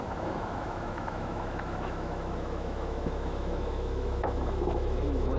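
A car's engine running as the car pulls up close, its low hum growing gradually louder, with a single sharp knock about four seconds in.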